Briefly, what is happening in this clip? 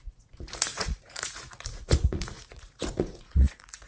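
Hands stretching, folding and pressing glittery clear slime mixed with eyeshadow.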